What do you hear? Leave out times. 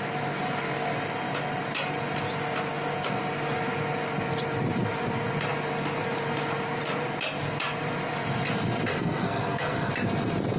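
Metal hooks and snap clips clicking and clinking against a stainless-steel longline hook rail as they are hung by hand, over a steady machine hum.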